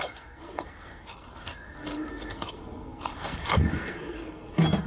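Scattered light clicks and knocks of metal engine parts being handled on a workbench, with a cluster of knocks near the end.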